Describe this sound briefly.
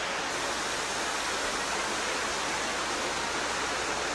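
Steady rushing of a shallow stream running over rocks in a small cascade.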